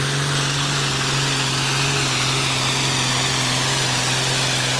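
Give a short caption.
Pulling tractor's diesel engine running wide open under load as it drags the weight-transfer sled, holding one steady pitch.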